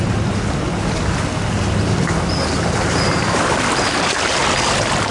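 Boat engine idling with a steady low hum, with a brief noisy rush about three and a half seconds in.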